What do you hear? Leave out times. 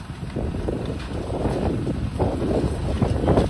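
Long-reach demolition excavator breaking into a concrete building: its engine running under load, with rubble crunching and falling in uneven surges, mixed with wind buffeting the microphone.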